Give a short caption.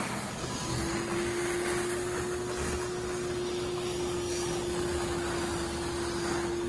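Wet/dry vacuum cleaner running steadily as it sucks the remaining water out of a drained hot tub through a PVC pipe extension. Its motor tone shifts in pitch now and then as the load changes.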